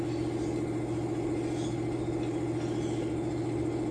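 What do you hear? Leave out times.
Electric potter's wheel motor running at speed, a steady low hum with a fine even pulse.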